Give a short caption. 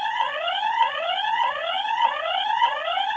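GALAYOU G2 home security camera's built-in siren sounding.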